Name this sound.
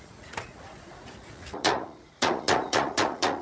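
hammer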